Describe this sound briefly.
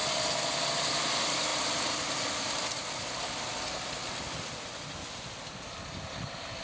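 John Deere 6250R tractor's six-cylinder diesel engine running steadily under load as it pulls a plough through the soil.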